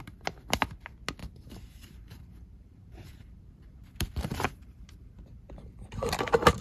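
Handling noise: scattered small clicks and light scraping of toy packaging and paper being handled, with a louder burst of rustling about six seconds in.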